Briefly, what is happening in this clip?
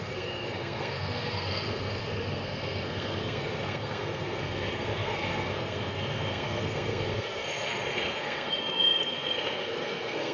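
Long double-stack container freight train rolling along a curving track: a steady rumble of the passing wagons.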